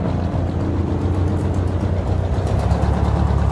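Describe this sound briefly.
UH-10F hovercraft's engine and fan running steadily.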